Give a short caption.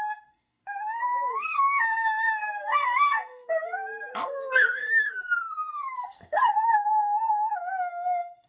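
Dogs howling.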